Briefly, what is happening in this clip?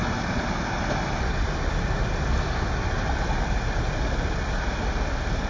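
Heavy diesel engines idling steadily, a constant low rumble with no change.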